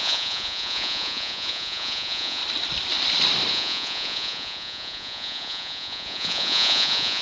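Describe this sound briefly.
Small sea waves lapping at the beach.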